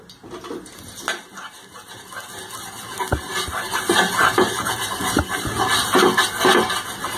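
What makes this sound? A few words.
spatula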